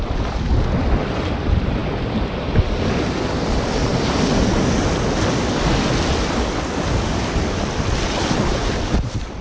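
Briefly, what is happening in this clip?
Fast mountain-river rapids rushing and splashing close around a canoe, with wind rumbling on the microphone. The rush swells and eases in strength.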